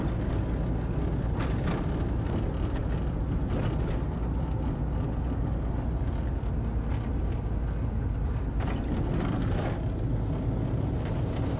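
Volkswagen T3 van driving, with steady engine and road rumble and a few short knocks and rattles.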